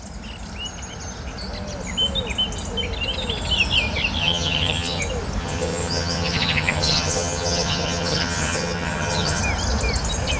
Soundscapes > Nature
A morning Recording at Gentleshaw Common, Staffordshire,.